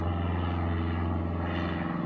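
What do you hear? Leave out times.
Light single-engine propeller plane droning as it flies in, growing steadily louder.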